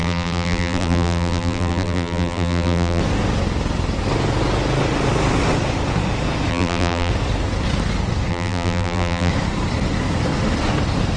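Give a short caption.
ATV engine running steadily as the quad is ridden along a rough dirt trail, heard from the rider's seat.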